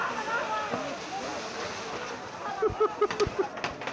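Fireworks on a torito, a bull-shaped frame of fireworks carried through a crowd, going off over crowd voices, with a sharp pop just after the start and a quick run of about five pops about three seconds in.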